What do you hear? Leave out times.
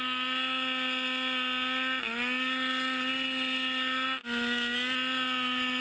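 Turbocharged Arctic Cat M8 snowmobile's two-stroke engine held at high, steady revs under load in deep powder. The throttle is briefly lifted and reopened a few times.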